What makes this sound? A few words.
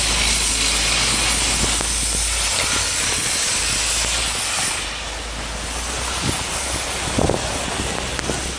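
wind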